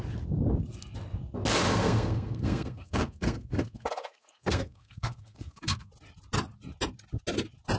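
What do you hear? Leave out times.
Firewood being tossed by hand into a dump trailer: a long irregular run of separate wooden knocks and thuds.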